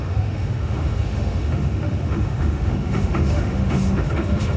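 Excavator's diesel engine running steadily under load as it drags a log in against the river current, with scattered clicks and brief squeaks from about three seconds in.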